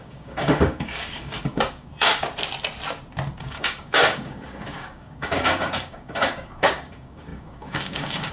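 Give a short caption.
Hands unwrapping and opening a sealed Upper Deck Premier hockey card box.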